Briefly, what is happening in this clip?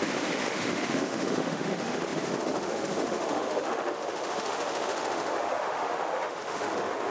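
Loud, steady rushing of air over the camera's microphone at altitude, during a helicopter exit and wingsuit flight.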